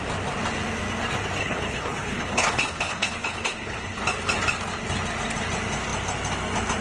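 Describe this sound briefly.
Diesel engines of crawler excavators running steadily, with scattered sharp clanks and knocks of rock being dug and loaded into a dump truck.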